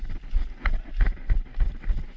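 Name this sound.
footsteps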